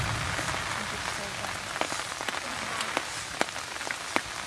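Eating by hand outdoors: a handful of short, sharp clicks and smacks from fingers picking at fish and a spoon working in a clay bowl, over a steady hiss.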